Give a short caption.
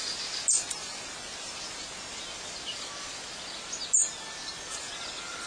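Birds chirping over a steady background hiss, as in an outdoor ambience track.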